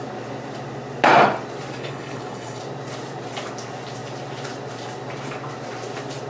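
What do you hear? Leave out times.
Spatula knocking and scraping against a glass mixing bowl while working a thick batter: about eight sharp, irregular clacks.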